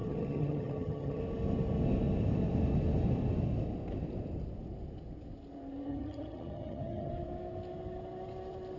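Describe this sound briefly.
A small vehicle's motor whining as it moves, the pitch gliding up and holding.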